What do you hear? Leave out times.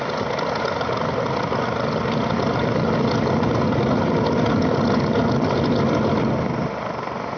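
B-29 Superfortress's Wright R-3350 radial engines running with propellers turning on the ramp.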